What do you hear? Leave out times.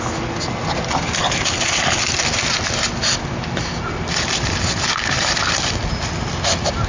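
Puggle puppy and another dog scuffling and running through grass and dry leaves as they play.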